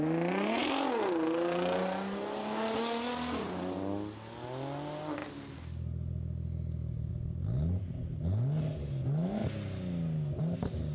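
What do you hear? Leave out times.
Performance car engines revving hard, one clip after another. First a Nissan GT-R accelerates away, its engine note climbing and falling through the gears.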